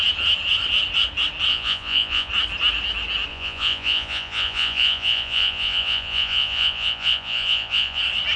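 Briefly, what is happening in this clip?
A dense chorus of many Japanese tree frogs calling at once.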